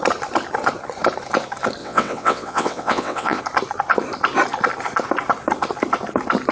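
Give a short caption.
Two dogs eating egg from bowls: a fast, continuous run of wet smacks, licks and clicks of jaws and tongues against the bowls.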